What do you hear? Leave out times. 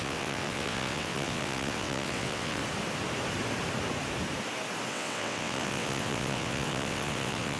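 Muddy floodwater of a river in spate rushing past, a steady dense churning rush of water with no letup.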